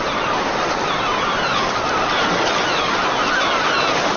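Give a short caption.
Sea waves washing ashore: steady surf noise.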